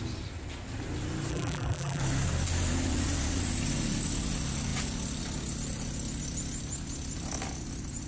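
Low rumble of a motor vehicle engine going by, swelling about one and a half to four and a half seconds in and then easing off. Over it come a few faint clicks and scrapes as parcel tape is cut with a knife.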